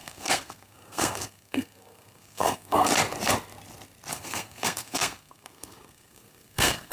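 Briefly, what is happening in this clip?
Plastic 3x3 Rubik's cube having its layers turned by hand: quick runs of clicking and clacking turns in bursts, with short pauses between them.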